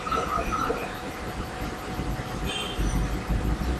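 A steady, loud, low rumbling noise with a faint constant hum running through it, growing heavier near the end.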